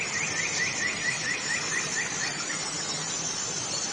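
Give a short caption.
Wild birds calling.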